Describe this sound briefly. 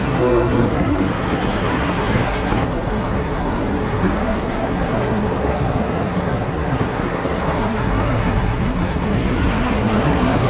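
Sea surf breaking and washing over a rocky shore in a continuous loud rush, with wind buffeting the microphone.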